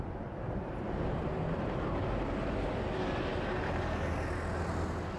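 Jet engines of a Boeing 737-800 at high thrust on its takeoff roll, a loud steady roar that grows a little louder after about a second and a half and gains a higher hiss later on.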